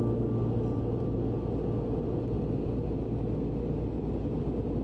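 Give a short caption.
Steady low rumble inside an airliner cabin in flight: engine and airflow noise heard from a window seat.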